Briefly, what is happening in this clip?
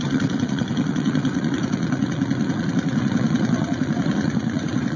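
Honda Shadow Phantom 750's V-twin idling steadily through an aftermarket Vance & Hines exhaust, with an even, rapid pulse and no revving.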